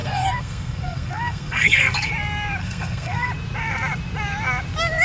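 Infant macaque giving repeated short, high-pitched cries, about two a second, each rising and then levelling off, with two louder, more strained cries: one about one and a half seconds in and one near the end.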